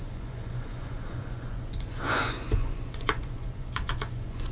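Light, scattered clicks of a computer keyboard and mouse, a handful spread out with a small cluster near the end, plus a brief soft rustle about two seconds in, over a faint low steady hum.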